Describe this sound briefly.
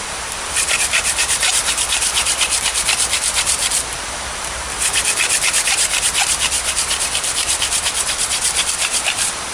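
Hand-drill friction fire.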